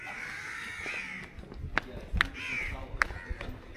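Crows cawing: a long, harsh run of calls through the first second and a half and a short call near the end, with a few sharp clicks between.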